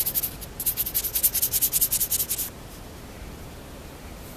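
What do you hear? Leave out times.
Polishing pad rubbed briskly over copper jewelry to buff it.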